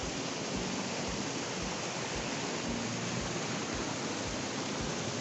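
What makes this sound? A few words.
river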